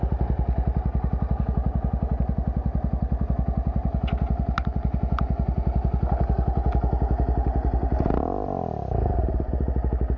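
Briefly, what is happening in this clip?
SYM Wolf 125cc single-cylinder motorcycle engine idling steadily, with an even exhaust beat.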